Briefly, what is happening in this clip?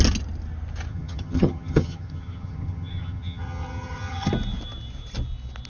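Doors of a 2020 Ford F-150 crew cab being handled.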